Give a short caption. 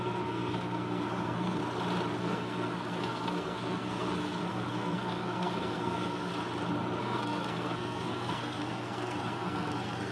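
Drill press motor running with a steady hum while the bit is fed down into a wooden workpiece.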